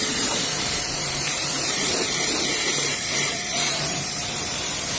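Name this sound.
pressure washer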